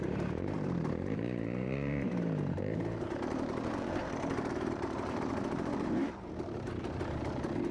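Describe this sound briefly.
Enduro dirt bike engine revving.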